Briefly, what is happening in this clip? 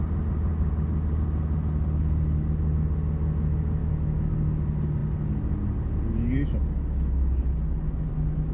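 Tractor unit's diesel engine running steadily, heard from inside the cab while the truck creeps along.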